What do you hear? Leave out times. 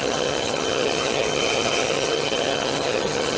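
Handheld hair dryer running steadily, an even rush of air with a thin high whine, blowing hot air over leather straps to melt wax leather protectant into the leather.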